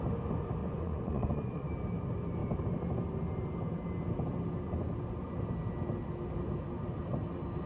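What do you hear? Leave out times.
Cessna 208B Grand Caravan's Pratt & Whitney PT6A turboprop and propeller running loudly during the landing rollout, a steady drone with a tone that slowly drops in pitch as the aircraft slows.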